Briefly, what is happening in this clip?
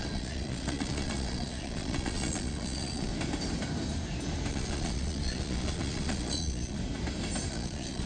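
Freight cars (covered hoppers and tank cars) rolling steadily past: a continuous heavy rumble of steel wheels on rail, with irregular clicking as the wheels cross rail joints and a few thin high squeals from the wheels.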